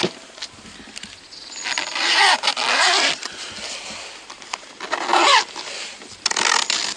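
The self-sealing zip around the top of a backpack fridge's fabric lid is pulled shut in three scratchy pulls, after a single sharp click about half a second in.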